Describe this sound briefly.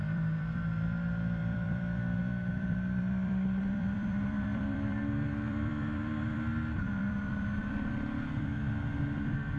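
Triumph sport motorcycle engine heard from onboard at high revs, with wind rush.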